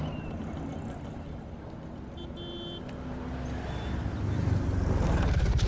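Street traffic noise, with a motor scooter approaching and pulling up, loudest about five seconds in.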